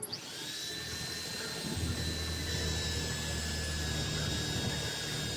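Cordless drill running steadily for about five seconds as it works into sheet roofing. Its whine rises as it spins up, a deeper hum joins about two seconds in, and the whine drops away as it stops.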